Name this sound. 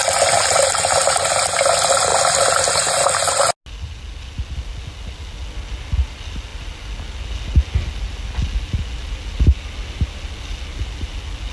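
water tap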